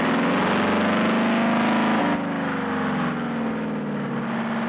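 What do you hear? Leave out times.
Marine diesel generator set running steadily.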